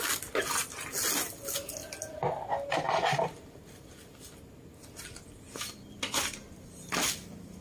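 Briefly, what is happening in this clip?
Hands handling a paper-wrapped foam bouquet core and small tools.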